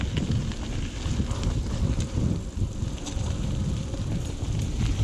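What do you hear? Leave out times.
Wind rumbling on the microphone of a moving bicycle, with many short knocks and rattles from the bike running over rough ground.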